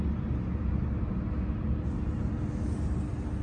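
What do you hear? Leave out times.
Steady low background rumble with a constant hum running through it.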